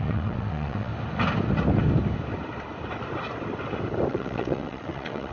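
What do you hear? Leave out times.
Caterpillar 950F wheel loader's diesel engine running as the machine works loose soil.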